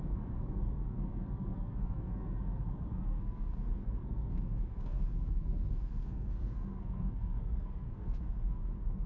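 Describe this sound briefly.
Road noise inside a Tesla electric car's cabin while it drives on a city street: a steady low tyre and road rumble.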